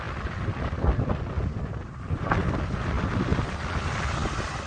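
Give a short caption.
Wind rumbling on the microphone over small waves breaking and washing up the beach.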